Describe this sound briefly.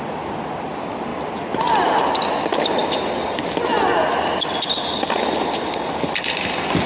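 Tennis rally on a hard court.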